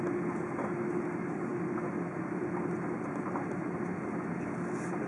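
Steady engine and air noise of an Airbus A330 taxiing, heard from inside the cabin, with a constant low hum.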